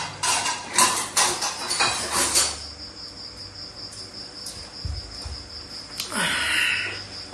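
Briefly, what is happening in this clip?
Crickets chirping steadily in a high, pulsing trill.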